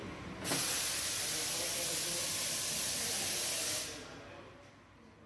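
A Victoria Arduino White Eagle espresso machine releasing steam. A low steady running noise is followed about half a second in by a click and a sudden loud, steady hiss that lasts about three and a half seconds and then tapers off.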